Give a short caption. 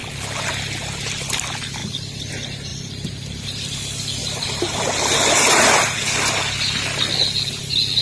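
Water lapping and trickling over a steady low hum, with three brief louder surges.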